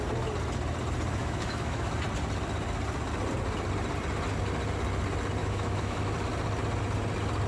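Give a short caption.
Heavy diesel machinery, a backhoe loader and tractor, running steadily with a low, even engine beat.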